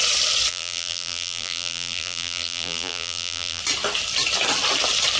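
Chopped onions frying in hot oil in a pressure cooker: a loud, steady sizzle that eases slightly over the first couple of seconds, with short clicks of a spoon against the pot as the onions are stirred.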